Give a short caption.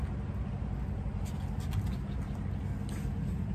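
A steady low background rumble, with faint scattered clicks of a fork and plastic takeout containers during eating.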